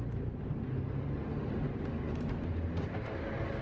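Manx Electric Railway tram, a wooden 1899 car, running along its rails as heard from inside the saloon: a steady low rumble with a few sharp clicks.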